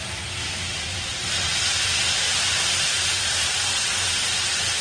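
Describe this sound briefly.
Vegetables sizzling as they stir-fry in a frying pan, stirred with a spatula that now and then taps the pan.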